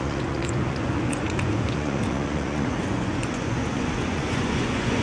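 Steady low rumble of road traffic, with a few faint clicks from a kitten chewing wet cat food.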